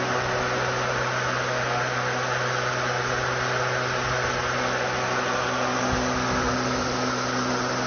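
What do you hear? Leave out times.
Litheli 40-volt cordless brushless lawn mower running steadily at full speed with no load, blade spinning in the air over bare concrete: a steady electric motor hum under a loud rushing whoosh of air from the blade deck.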